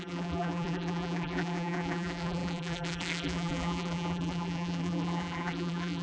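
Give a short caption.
Motocross motorcycles' engines revving up and down as they ride the dirt track, with people talking.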